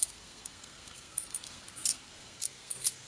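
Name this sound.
ambience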